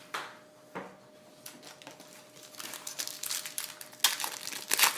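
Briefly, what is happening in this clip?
A trading-card pack's foil wrapper being torn open and crinkled by hand.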